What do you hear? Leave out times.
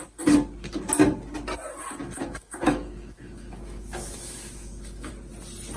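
Power screwdriver whirring in two short runs as the screws of a cassette deck's top cover are backed out.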